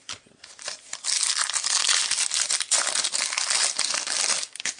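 A foil trading-card pack wrapper crinkling loudly for about three and a half seconds as it is torn open and peeled off the cards, after a few light clicks from cards being handled in the first second.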